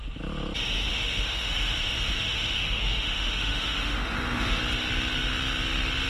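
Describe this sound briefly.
Yamaha dirt bike engine running under load.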